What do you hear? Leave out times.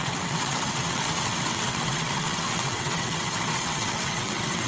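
Maxxi Bimo Evo Xtreme rice combine harvester running steadily as it cuts standing rice: a continuous, unbroken mechanical din from its engine and machinery.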